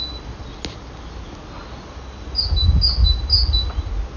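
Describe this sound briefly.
Small songbirds singing.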